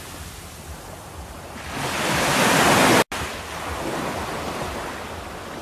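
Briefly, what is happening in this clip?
Ocean surf.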